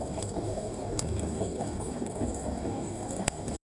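KiHa E120 and KiHa 110 diesel railcars running away across a river bridge as a steady low rumble, with the murmur of a crowd and a sharp click about three and a half seconds in; the sound cuts off abruptly near the end.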